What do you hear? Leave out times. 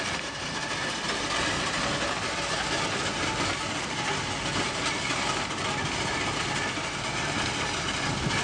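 Rail-mounted track-cleaning machine running along the track, its engine and cleaning head working the ballast in a loud, steady noise.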